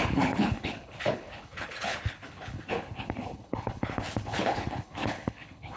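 Shih Tzu puppy running and scrambling in play, its claws clicking and scrabbling on a tile floor. The sound is irregular scuffling with scattered sharp clicks, and a cluster of louder clicks between about three and a half and five seconds in.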